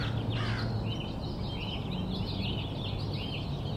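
Repeated high chirping calls, about three a second, over a low steady hum; two quick falling chirps come near the start.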